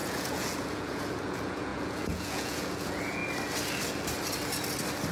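Clear plastic wrapping rustling and crinkling as hands pull it off a grill's black metal bowl, with one sharp knock about two seconds in. Under it runs a steady hiss with a low hum.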